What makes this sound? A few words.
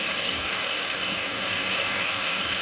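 lathe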